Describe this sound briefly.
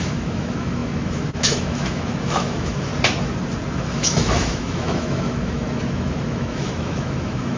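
Cardboard shipping crate and plastic packaging being handled: scattered knocks, scrapes and rustles.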